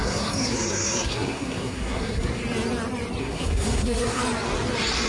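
Honey bees on an open hive comb buzzing, a faint steady hum, with a brief low rumble about three and a half seconds in.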